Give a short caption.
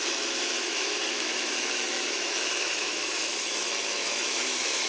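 John Deere farm-stock tractor's diesel engine at full throttle pulling a weight-transfer sled, its pitch slowly climbing.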